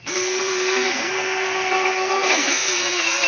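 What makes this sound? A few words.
toy excavator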